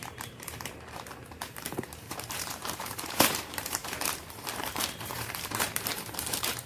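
Plastic courier mailer bag crinkling and crackling as it is torn open by hand, with one sharp, louder snap of plastic about three and a half seconds in.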